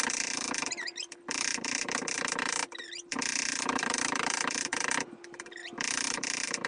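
Large kitchen knife rapidly chopping a raw fish fillet on a cutting board, mincing it fine. The blade strikes come in quick runs of about one to two seconds, with short pauses between them.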